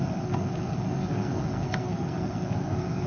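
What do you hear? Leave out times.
Steady low background hum with a few faint ticks.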